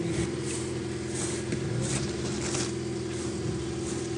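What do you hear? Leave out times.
A hand scraper pushes snow across a car's glass and paintwork in irregular scraping strokes. Under them runs a steady motor hum.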